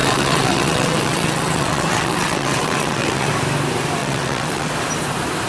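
Street ambience: a steady low engine hum from a motor vehicle running, over a background hiss.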